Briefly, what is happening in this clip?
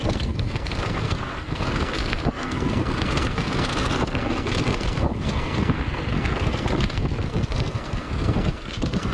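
Wind buffeting the microphone as a mountain bike rolls fast down a dirt forest trail, with the tyres rumbling on the ground and the bike rattling and knocking over bumps.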